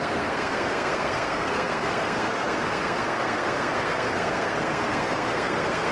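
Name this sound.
river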